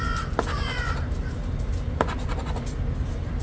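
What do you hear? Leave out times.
A coin scratching the coating off a scratch-off lottery ticket, with a few sharp clicks.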